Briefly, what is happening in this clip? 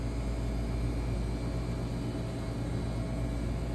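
Steady low hum of a running air-cooled chiller.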